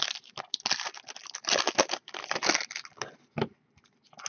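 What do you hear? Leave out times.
Foil wrappers of 2017 Donruss baseball card packs being torn open and crinkled by hand.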